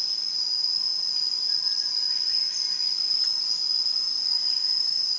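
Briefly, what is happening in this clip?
Insect chorus in tropical trees.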